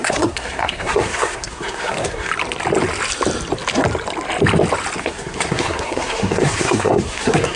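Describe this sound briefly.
Rowing boat under way: irregular knocks of the oars working in their rowlocks, with water splashing.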